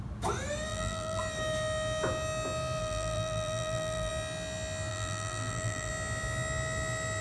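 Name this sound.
hydraulic pump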